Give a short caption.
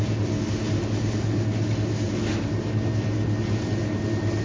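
Steady loud hum of a kitchen ventilation fan.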